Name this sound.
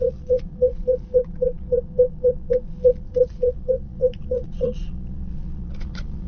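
parking sensor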